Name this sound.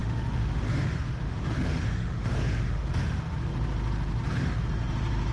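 motorcycle engine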